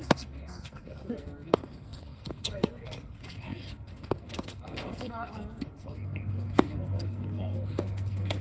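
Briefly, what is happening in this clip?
Tennis balls struck by rackets and bouncing on a hard court in a doubles rally.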